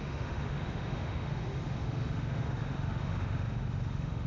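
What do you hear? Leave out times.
Steady low background rumble.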